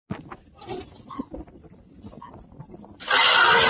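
Soft scattered animal calls, then a loud, rough elephant trumpet starting about three seconds in and lasting about a second.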